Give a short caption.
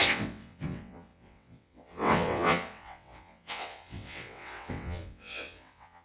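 Handling noise: a string of knocks, thumps and rustles as a plastic toy blaster is picked up and moved about close to the microphone.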